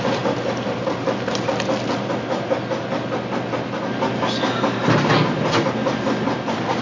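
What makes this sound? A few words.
pouring liquid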